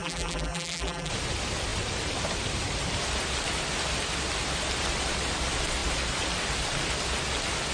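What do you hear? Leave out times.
Pouring rain: a steady, even hiss with no distinct drops standing out, over a low rumble that swells and fades.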